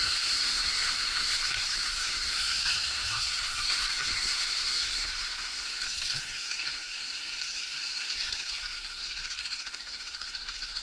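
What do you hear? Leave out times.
Onboard sound of a Sodi rental go-kart's small engine running hard at racing speed, a steady high drone.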